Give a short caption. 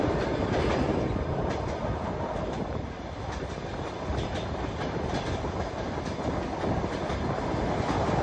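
Train running through a station.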